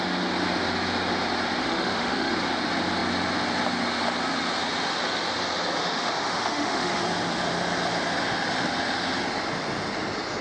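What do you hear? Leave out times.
Class 153 single-car diesel multiple unit's Cummins engine running under power as the train moves off.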